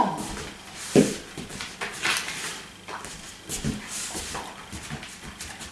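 A short voiced call falling in pitch, then a second one about a second later, likely the handler's commands. Then a run of short scuffs and taps as a kelpie shifts its paws on a wooden floor, moving round to the handler's side.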